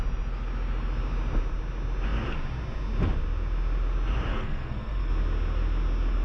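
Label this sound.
diesel engine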